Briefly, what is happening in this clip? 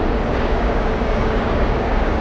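Large passenger ferry's engines running as it passes close by: a steady deep rumble with a droning hum over it.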